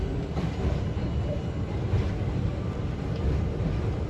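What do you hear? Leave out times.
An R32 subway car running at steady speed, heard from inside the car: a constant low rumble of wheels on rail, with a few sharp clacks over rail joints.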